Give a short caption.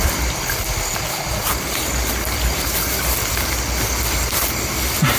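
Night insects trilling steadily in high, even tones.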